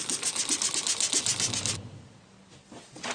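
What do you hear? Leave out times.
Hand-pumped trigger spray bottle squirting in quick repeated pulls, each one a short hiss.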